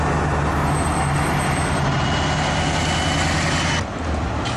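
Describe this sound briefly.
Street sound of a metre-gauge tramway and road traffic.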